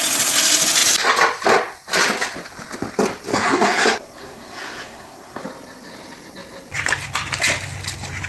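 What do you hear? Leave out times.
Steady machine hum.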